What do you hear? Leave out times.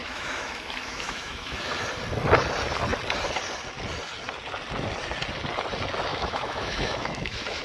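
Wind buffeting the microphone over the rolling noise of a mountain bike ridden along a dirt track.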